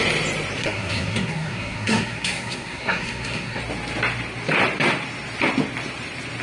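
Irregular knocks and thuds of cardboard cartons being shifted and set down in a truck's cargo bed, the loudest three coming between about four and six seconds in.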